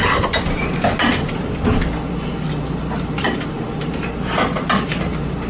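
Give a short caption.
Shell of a cooked lobster being cracked and pulled apart by hand.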